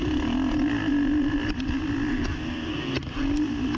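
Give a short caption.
Motocross bike engine heard close up from the bike's onboard camera, running hard at race pace.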